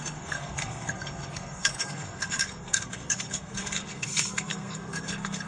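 Light, irregular metal clicks and clinks as the clutch assembly of a Honda Revo Fit is handled and turned by hand on the engine, over a steady low hum.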